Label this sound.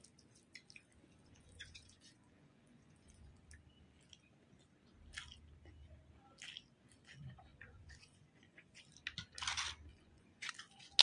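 chewing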